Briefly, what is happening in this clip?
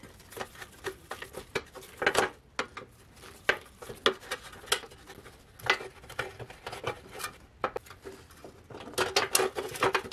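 Hand tools and small metal parts clicking and clinking in uneven bursts: a wrench working on the rusty gas pipe and fittings of an old propane camping stove, and a pipe clamp and screws being handled and set down.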